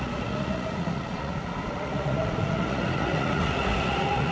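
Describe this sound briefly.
Taiwan Railways EMU900 electric multiple unit pulling out of the station and accelerating past. Its traction motors give several whining tones that rise slowly in pitch. Under them a steady low rumble grows louder as the cars go by.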